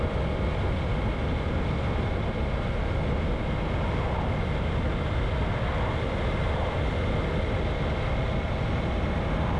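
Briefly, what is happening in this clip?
Motorcycle cruising at a steady road speed: wind rushing over the bike-mounted microphone, with engine and tyre noise underneath and a faint steady whine.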